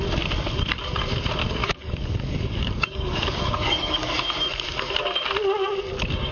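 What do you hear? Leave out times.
Continuous rumble and wind buffeting on a camera microphone during a fast ride down a rough, leaf-covered forest trail.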